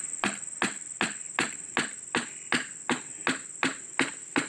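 A hammer tapping a PVC pipe into a hole drilled in an oil palm trunk, in a steady rhythm of about two and a half sharp knocks a second. The pipe is being seated as a permanent port for injecting liquid fertiliser into the trunk.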